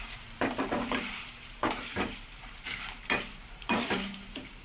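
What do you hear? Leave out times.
Poha (flattened rice) deep-frying in hot oil in a kadai, with a faint steady sizzle.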